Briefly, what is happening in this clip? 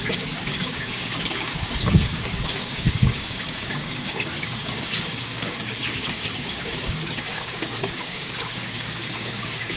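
A chef's knife cutting raw chicken breast on a plastic cutting board, with a few soft knocks of the blade on the board.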